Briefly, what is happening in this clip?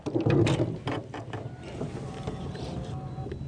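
Handling noise on a fishing boat's deck: irregular knocks, taps and rattles as a just-caught crappie is unhooked and laid down to be measured.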